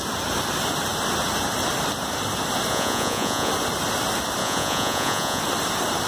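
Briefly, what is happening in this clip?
Steady noise of heavy rain mixed with the rushing of a swollen, muddy river in flood.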